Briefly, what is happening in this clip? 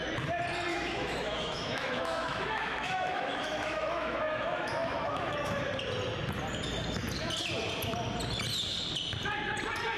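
Live basketball game sound in a gym: a basketball dribbling on the hardwood floor amid indistinct calls and chatter from players, coaches and spectators, echoing in the large hall.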